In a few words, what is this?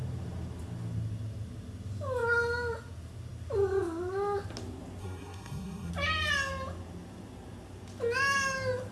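cat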